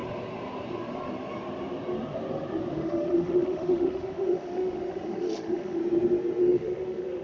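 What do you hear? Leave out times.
Sydney Trains A-set Waratah electric train pulling out of the platform.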